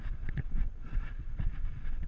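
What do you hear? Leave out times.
Framed Alaskan fat-tire mountain bike rolling over a dirt singletrack trail. Its tyres rumble steadily, and the bike knocks and rattles often as it bumps along.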